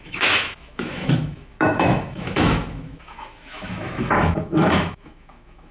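Wooden boards being slid and set down on a wooden workbench top: a string of short scrapes and knocks.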